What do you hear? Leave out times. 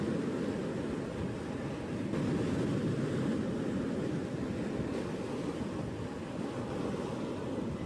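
Pacific Ocean surf breaking against rocks and the pilings of a wooden pier: a continuous rushing wash that swells and eases with each wave.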